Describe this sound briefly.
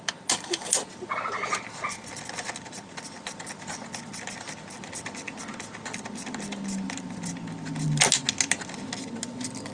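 Scattered clicks, taps and light metallic knocks of hoses, clips and connectors being handled and refitted in a Mazda RX-8's engine bay.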